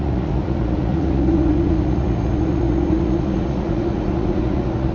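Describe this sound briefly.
Jelcz 120M city bus's WSK Mielec SWT 11/300/1 diesel engine, heard inside the passenger cabin.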